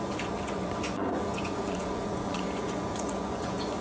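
A small dachshund-poodle mix dog eating turkey scraps, with faint wet chewing and licking clicks over a low steady hum. There is a brief pitched vocal sound about a second in.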